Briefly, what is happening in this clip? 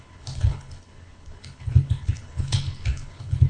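Computer mouse clicks and keyboard key presses.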